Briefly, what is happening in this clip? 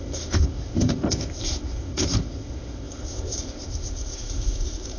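Kitchen handling sounds while seasoning raw skirt steaks on a cutting board.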